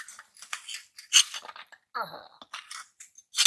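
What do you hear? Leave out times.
Metal slotted spatula scraping and clanking against a metal kadai in a long run of short strokes, fried fish pieces being stirred and lifted out of the hot oil.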